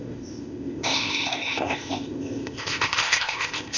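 Hand-twisted salt or pepper mill grinding seasoning, in two short spells: one about a second in, and a longer one near the end.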